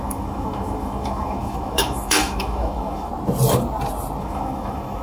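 A small screwdriver set down on a wooden table: two sharp clicks in quick succession about one and a half seconds in, then a short, softer handling noise about a second later.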